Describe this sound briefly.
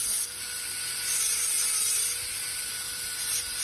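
High-speed dental handpiece with a green-banded bur grinding the cusps of a plastic typodont molar for occlusal reduction.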